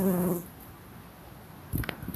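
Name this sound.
bumblebee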